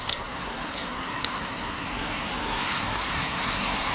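Steady outdoor background noise, an even hiss that grows slightly louder, with a few faint short high chirps in the first second and a half.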